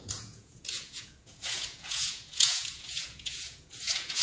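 Small spatula rubbing olive oil across baking paper on a baking tray: a run of short papery swishing strokes, about two a second, starting about a second in.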